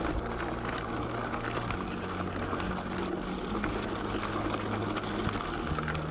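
Bicycle riding along an abandoned railway bed, heard from a bike-mounted camera: a steady rumble and hiss of tyres and wind with scattered small rattles and clicks.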